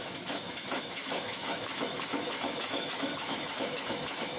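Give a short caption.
Power hammer striking a red-hot Damascus billet with a steady, rapid series of blows, one evenly spaced strike after another.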